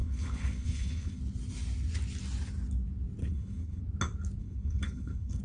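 Metal fork clinking and scraping on a ceramic plate while cutting fried banana slices, with one sharp clink about two-thirds of the way in. A steady low hum runs underneath.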